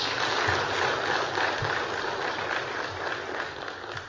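Audience applause, a steady clapping that dies down near the end.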